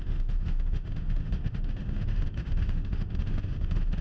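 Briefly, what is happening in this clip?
A car driving fast around an oval track: steady engine and road noise, with wind rushing over a microphone mounted outside on the car's trunk.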